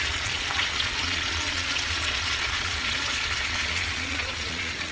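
Pork chops frying in a pan with peppers and onions, a steady sizzle with faint scattered crackles over a low hum.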